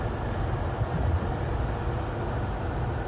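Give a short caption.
Vehicle engine and road noise heard from inside a moving vehicle: a steady low drone.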